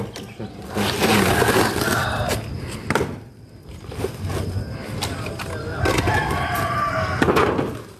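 A rooster crowing twice, once about a second in and again near the end, over scattered clicks and knocks of dry firewood being handled.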